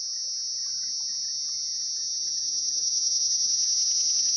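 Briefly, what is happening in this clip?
Cicada's mating call, filmed close up.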